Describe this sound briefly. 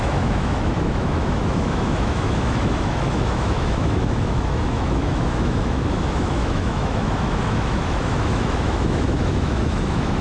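Steady road and wind noise from a moving car.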